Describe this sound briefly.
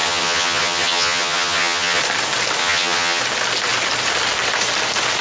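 Heavy rain falling steadily in a downpour, with water running off a roof edge and occasional sharp ticks of drops striking close by.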